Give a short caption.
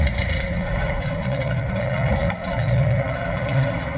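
Renault Twingo Cup race car's engine heard from inside the stripped cabin at racing speed, revving up and down as the driver accelerates, lifts and changes gear, over steady wind and road noise.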